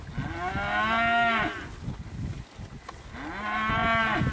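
Newly weaned Angus calves bawling: two long moos, each rising and then falling in pitch, the first about a second and a half long, the second starting about halfway through and a little shorter.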